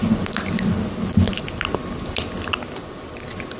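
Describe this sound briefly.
ASMR mouth sounds made right at a microphone: a fast, irregular run of wet clicks, pops and smacks from lips and tongue.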